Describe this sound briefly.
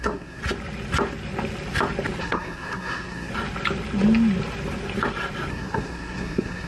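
Kitchen knife cutting a cucumber into thin strips on a wooden cutting board.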